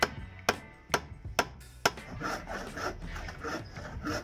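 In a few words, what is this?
hand saw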